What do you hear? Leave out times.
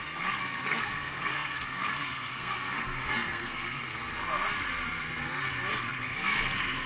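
Snowmobile engine revving as the sled runs along a snowy ditch.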